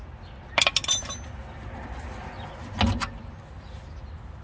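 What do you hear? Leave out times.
Scattered metallic clicks and clinks of hand tools and a steel bushing-press cup being worked and taken off a suspension knuckle.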